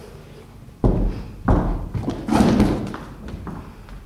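A run of thuds and knocks, as of someone blundering into things in the dark. It starts suddenly about a second in and is loudest around two and a half seconds in.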